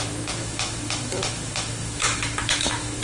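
Plastic button on a Brinno TLC200 Pro timelapse camera clicked repeatedly under a thumb, stepping the interval setting down, about three clicks a second and coming faster near the end.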